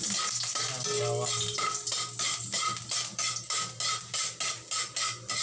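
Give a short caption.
Chopped garlic sizzling in hot oil in an aluminium wok while a metal spatula scrapes and taps the pan.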